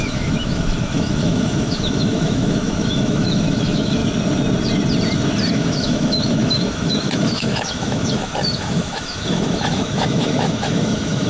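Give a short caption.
Portable gas camping stove burner running steadily under a pan of simmering stew, with small birds chirping throughout.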